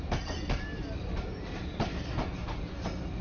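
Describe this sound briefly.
Passenger train coaches running along the track, heard from an open coach window.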